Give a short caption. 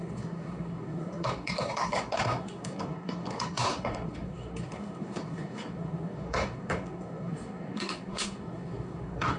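Metal camera support gear being handled, taken apart and set down on a tile floor: a tripod head, slider and quick-release mounts clicking and clacking at irregular intervals, sometimes several knocks in quick succession, over a steady low hum.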